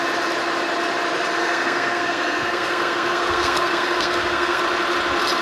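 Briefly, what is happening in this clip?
Metal lathe taking a heavy roughing cut about 80 thousandths deep on a steel shaft under power feed: the steady whine of the lathe's gearing with the hiss of the tool cutting.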